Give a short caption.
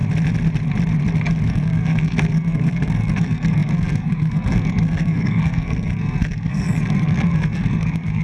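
Loud, steady wind rush and road rumble on a GoPro Hero 3+ fixed to a road bike's front mount while riding at race pace in a pack, deep and unbroken throughout.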